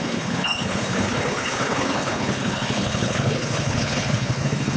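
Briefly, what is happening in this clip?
Steady street noise of traffic on a wet road.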